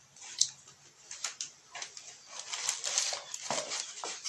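Paper wrapper around a burger rustling, with scattered small clicks and taps as the food is handled.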